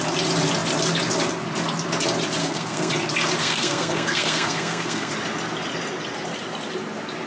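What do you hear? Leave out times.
Tap water running into a stainless steel sink and splashing over hands as they rub and wash a sea snake's body.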